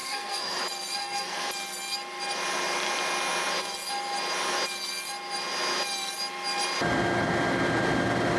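Table saw cutting a rabbet in a length of 2x6 lumber. The blade's steady whine swells about once a second as it bites into the wood over and over. In the last couple of seconds the tone changes to a steadier hum.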